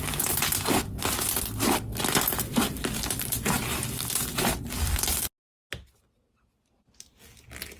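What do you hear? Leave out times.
Hands squeezing and folding stretchy clay slime, with a loud, dense run of sticky pops and clicks.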